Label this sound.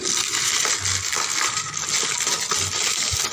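plastic bag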